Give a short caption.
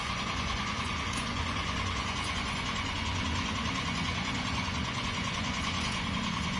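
Steady mechanical rumble and hum, with a few faint clicks.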